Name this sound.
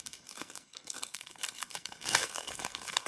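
foil wrapper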